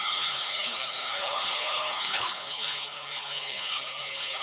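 Chainsaw running at full speed, cutting into a CD player's plastic and metal casing. Its pitch drops about halfway through as the chain bites into the casing, then rises again near the end.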